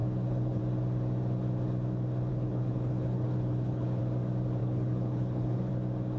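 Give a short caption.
Cabin drone of a Cirrus SR22T in flight: its turbocharged six-cylinder Continental engine and propeller running at steady power. A constant, unchanging hum made of several steady tones.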